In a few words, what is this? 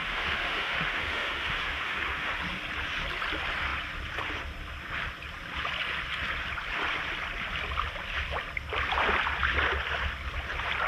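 waves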